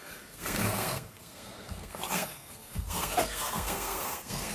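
Steel trowels scraping and spreading adhesive and reinforcing mortar over insulation boards, in several separate scraping strokes.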